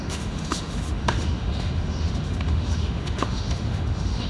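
Tennis rally on a hard court: the sharp pops of racket strings striking the ball and the ball bouncing, several irregularly spaced hits, some close and some far off, with light footsteps. A steady low rumble lies underneath.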